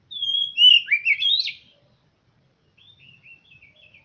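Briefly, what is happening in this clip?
Oriental magpie-robin singing: four loud runs of rapid sweeping whistled notes, with softer short phrases in between.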